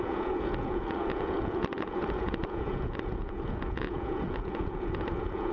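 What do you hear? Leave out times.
Steady wind and road noise picked up by a camera mounted on a road bicycle rolling along asphalt, with many small rattling clicks from road vibration.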